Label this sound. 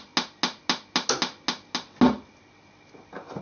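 speaker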